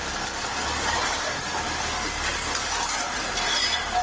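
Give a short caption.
Bomag road roller's diesel engine running steadily.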